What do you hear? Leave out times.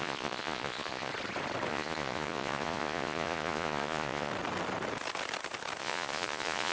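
Wind buffeting and rushing over a camera mounted under a Piper Cherokee's wing, mixed with the plane's engine noise, as a dense crackling roar.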